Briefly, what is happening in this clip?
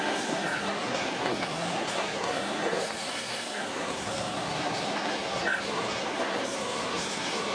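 Steady din of machinery running on a CRT television production line, with scattered metallic clinks and clatter.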